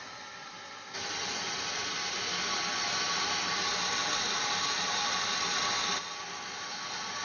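Water rushing through the partly opened cold-water inlet ball valve into the bottom of a drained water heater tank, a steady hiss as the inflow stirs up settled sediment. It gets louder about half a second in, eases a little near the end, then cuts off suddenly as the valve is shut.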